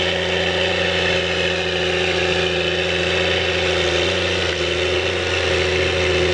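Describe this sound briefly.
Caterpillar Challenger MT765B tracked tractor's diesel engine running steadily under load while pulling a seven-furrow reversible plough.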